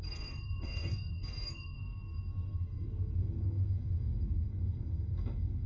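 A bell strikes three times in quick succession, about half a second apart, its clear ringing fading within a second. Under it runs the steady low rumble of the VIRM train on the move.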